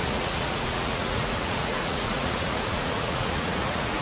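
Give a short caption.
A waterfall of about 30 m, its water pouring down a rock face in a steady, loud rush without a break.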